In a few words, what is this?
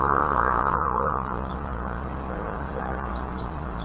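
bird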